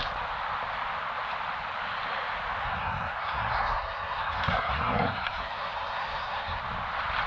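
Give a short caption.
Steady rush of fast-flowing river water that slowly fades.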